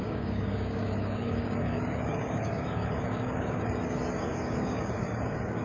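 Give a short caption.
Sumitomo hydraulic excavator's diesel engine running steadily under working load, a low even drone, as the boom swings toward the structure.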